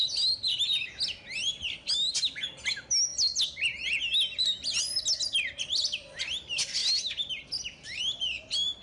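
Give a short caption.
Female oriental magpie-robin singing a continuous, rapid run of varied chirps and whistles.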